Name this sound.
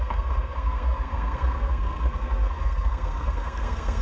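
motorcycle engine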